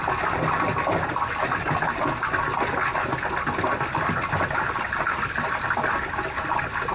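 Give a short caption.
Red Kool-Aid poured from a plastic jug into water in a plastic bin.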